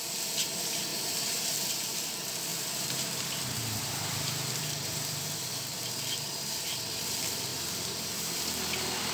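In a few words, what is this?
wok frying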